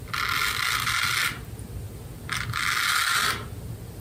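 Weck Sexto razor's blade scraping through lathered stubble: two strokes, each about a second long, with a pause between.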